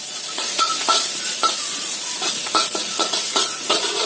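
Minced garlic sizzling in a few spoonfuls of hot oil in a wok while a spatula stirs it, scraping and clinking against the wok repeatedly, about twice a second.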